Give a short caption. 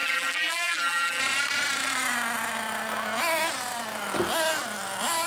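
Small two-stroke engine of a radio-controlled truck buzzing as it drives off, its pitch rising and falling with the throttle and fading with distance.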